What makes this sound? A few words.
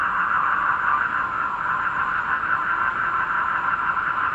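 toad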